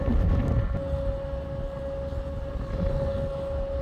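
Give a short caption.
Diesel engine of a tracked lifeboat launch-and-recovery tractor running steadily with a constant whine.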